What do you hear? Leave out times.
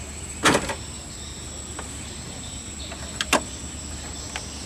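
Several sharp knocks and clatters of bamboo set-line fishing poles handled against a small boat.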